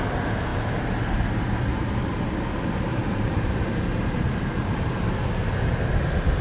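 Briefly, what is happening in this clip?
Steady, even background hiss inside an SUV's cabin, with no distinct events.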